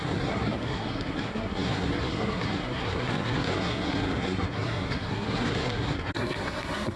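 Wind buffeting the microphone of a camera on a mountain bike riding a rough dirt track, mixed with the rumble of the tyres on the surface. There is a sharp knock near the end, and then the noise drops away.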